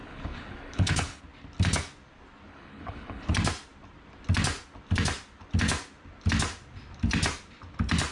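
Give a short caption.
Bostitch pneumatic nail gun firing nails into the wooden boards of a box.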